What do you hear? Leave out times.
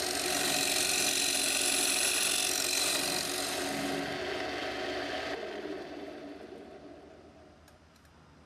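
Lathe chisel cutting a spinning walnut plate blank on a wood lathe: a steady scraping hiss of the cut with a few held tones.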